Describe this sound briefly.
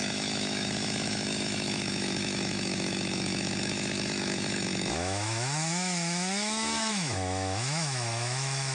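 Two-stroke chainsaw at full throttle sawing xà cừ (khaya) wood.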